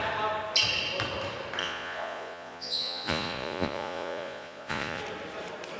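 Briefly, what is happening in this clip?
A basketball bouncing on a hardwood court as a player dribbles at the free-throw line, the bounces echoing through a large, near-empty arena, with a few brief high squeaks among them.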